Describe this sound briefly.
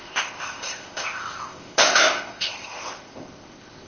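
Stainless steel pressure-cooker bowls and pot clinking and scraping as they are handled with a metal pot gripper. The metal clanks and knocks come in irregular clusters, with short quiet gaps between them.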